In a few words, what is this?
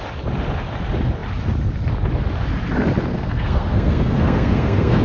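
skiing wind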